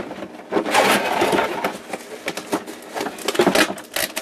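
Cardboard box packaging being handled as contents are lifted out: rustling and scraping from about a second in, then a run of sharp clicks and knocks toward the end.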